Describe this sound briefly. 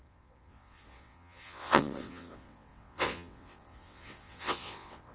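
A Weber Spirit 210 grill's black plastic panel and its metal rod being handled and fitted into place.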